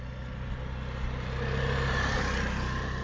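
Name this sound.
motor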